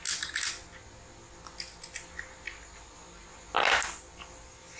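Light plastic clicks from handling an eMMC BGA socket adapter and its small plastic chip stencils. A quick cluster of clicks comes in the first second, then one louder knock about four seconds in.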